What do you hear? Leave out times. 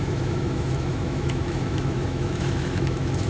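A steady low machine hum.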